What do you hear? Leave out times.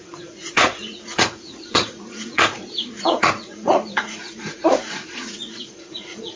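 Chickens clucking and chicks peeping, with sharp knocks now and then.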